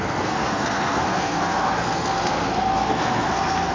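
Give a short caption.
Go-kart engine running under race load, its pitch rising and falling as it speeds up and slows down around the track.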